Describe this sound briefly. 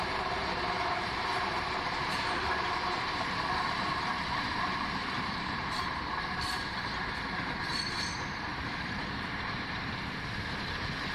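VT 98 Schienenbus (German diesel railbus) running along the line with a steady drone.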